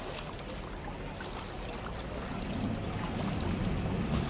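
Canal tour boat's engine running with water washing past the hull, a steady low rumble that grows louder about two and a half seconds in.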